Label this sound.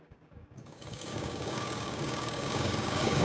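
sewing machine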